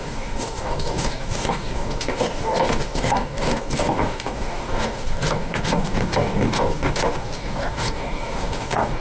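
Felt-tip marker scratching in short strokes against a fiberglass bulkhead, with light clicks and taps from handling.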